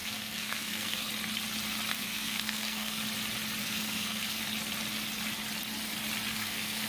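Hot oil deep-frying breaded shrimp in a pot: a steady bubbling sizzle with small scattered crackles as more shrimp are dropped in. A steady low hum runs underneath.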